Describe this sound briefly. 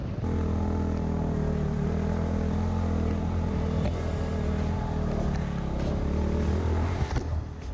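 Dirt bike engine revving up and down repeatedly.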